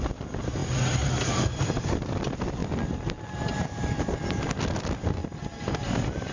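Mine-train roller coaster running along its steel track, heard from a car: a steady loud rumble of wheels on the rails mixed with wind buffeting the microphone, with a few sharp clicks.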